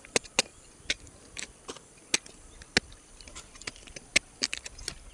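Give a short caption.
Machete chopping harvested cassava roots off their woody stems.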